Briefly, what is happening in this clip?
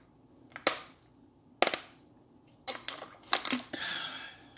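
Drinking water from a thin plastic water bottle.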